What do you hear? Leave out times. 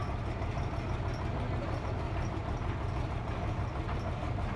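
Band sawmill's drive running steadily with a low, even drone, the blade not cutting, with a few light clicks.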